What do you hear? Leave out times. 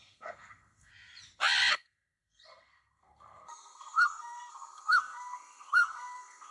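A run of different bird sounds one after another.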